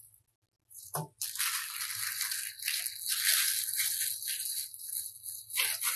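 Hands in thin disposable plastic gloves squeezing and shaping crumbled tofu-steak mixture into a patty, with the glove plastic crinkling and the mixture squishing. After a brief gap and a click just after half a second in, the rustling runs on faintly.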